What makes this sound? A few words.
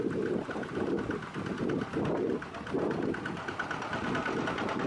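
walking tractor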